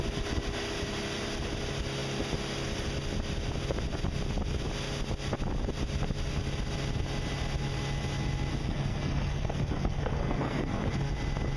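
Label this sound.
boat engine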